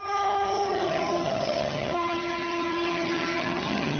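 Indian Railways electric locomotive sounding its horn in two blasts, the second longer and slightly lower, as the train approaches and runs through at speed. Under the horn the passing coaches rumble, wheels clattering over the rail joints.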